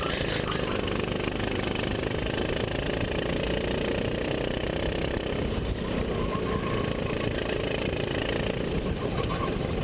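Racing kart engine running hard at speed, heard from a camera mounted on the kart, with rough rushing noise over it; the pitch dips briefly about five and a half seconds in.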